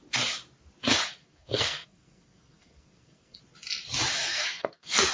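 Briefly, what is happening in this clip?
Kitchen knife slicing through kinetic sand, a series of gritty, crunchy cuts.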